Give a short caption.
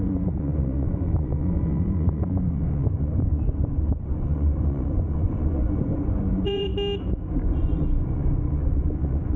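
Motorcycle engine running on the move, its note rising and falling, under a steady low rumble.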